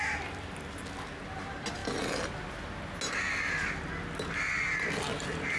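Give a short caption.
A metal ladle knocking and scraping in a clay pot of simmering curry, a few sharp clanks over a steady low background.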